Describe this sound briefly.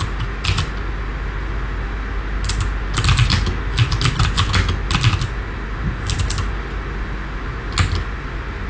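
Typing on a computer keyboard: runs of quick keystrokes in several bursts, with short pauses between them.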